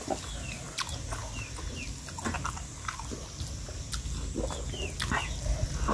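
Close-up chewing and mouth smacks of a person eating rice and pork by hand, with scattered sharp clicks. A few short, high, falling chirps come through behind it.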